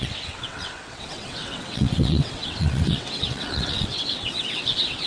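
Small birds chirping continuously in the background, with a few short low rumbles or bumps about one and a half, two and a half and three and a half seconds in.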